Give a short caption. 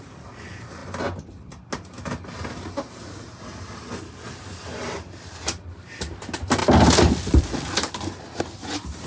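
Cardboard box being opened: light taps and clicks.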